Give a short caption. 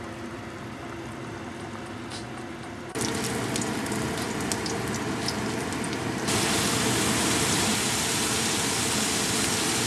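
Garlic cloves frying in hot oil in a wok.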